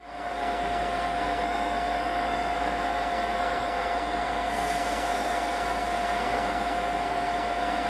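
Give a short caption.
Class 57 diesel locomotive 57313 running with its EMD 645 V12 two-stroke engine, a loud steady engine note with a whine.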